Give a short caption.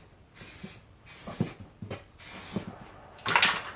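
Aerosol spray-paint can hissing in many short bursts with brief gaps as a coat is sprayed onto a grille.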